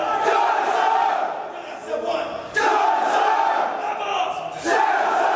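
Platoon of Marine recruits shouting in unison: three loud, drawn-out group shouts about two and a half seconds apart.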